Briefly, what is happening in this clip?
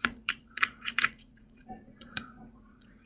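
A needle scraping and picking at a hard sugar honeycomb (dalgona) candy to free the cut-out shape.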